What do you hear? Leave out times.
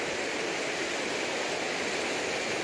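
Ocean surf breaking and washing up a sand beach, a steady rushing noise with no distinct single wave crashes.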